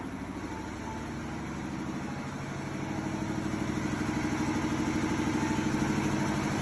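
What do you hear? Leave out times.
5 kVA diesel generator set's water-cooled diesel engine running steadily with a fast, even beat.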